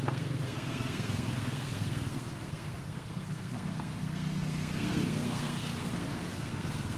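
An engine running steadily nearby: a continuous low hum with a light hiss above it.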